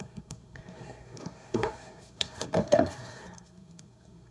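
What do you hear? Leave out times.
Mechanical pencil scratching as it marks printed paper on a tabletop, with the paper being handled and a few light knocks.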